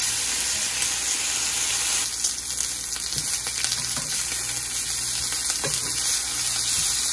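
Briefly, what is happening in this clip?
Thin slices of cured country ham sizzling on a hot griddle pan: a steady high hiss.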